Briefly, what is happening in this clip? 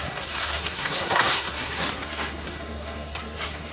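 Link-Belt 160X tracked excavator's diesel engine running steadily as its bucket tears into a wood-framed house. Repeated cracks and crashes of breaking wood and falling debris sound over the engine.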